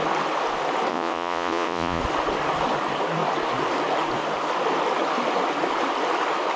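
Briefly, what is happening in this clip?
Creek water running over a rocky gravel bed: a steady rush of flowing water, with a few brief low rumbles.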